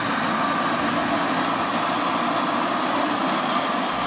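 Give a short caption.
Star military truck's diesel engine working hard as the truck ploughs through a deep mud-filled rut, running steadily under load.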